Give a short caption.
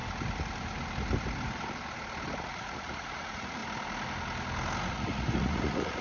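1974 Deutz D7206 tractor's air-cooled six-cylinder diesel running at low speed as the tractor drives slowly. The sound is steady.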